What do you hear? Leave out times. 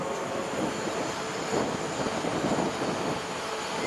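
A vehicle engine running steadily, with indistinct voices in the background.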